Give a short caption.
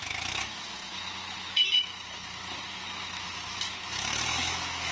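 Diesel tractor engines working hard under load as one tractor tows another loaded with sugarcane.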